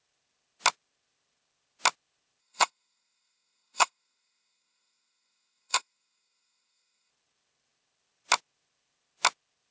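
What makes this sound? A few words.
mouse click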